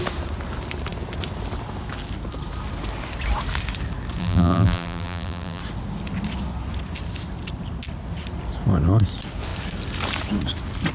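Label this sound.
footsteps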